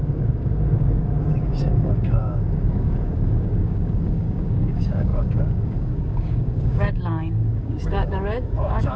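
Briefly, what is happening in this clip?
Car engine and tyre noise heard from inside the cabin while driving: a steady low rumble.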